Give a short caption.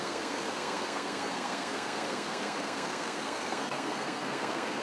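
Floodwater from a burst pipe rushing and splashing over pavement and curbs.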